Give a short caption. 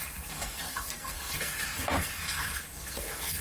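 Dishes being washed at a kitchen sink: the tap runs with clinks and knocks of a steel pot, plate and wooden cutting board.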